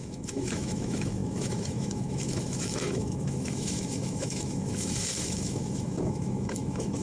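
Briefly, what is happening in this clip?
Steady low store background hum with several sharp clicks and knocks as things are handled on a shelf.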